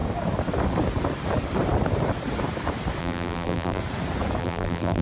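Wind buffeting the microphone over ocean surf breaking on the shore; a gusty, uneven rumble of noise.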